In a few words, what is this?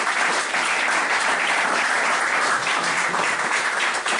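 audience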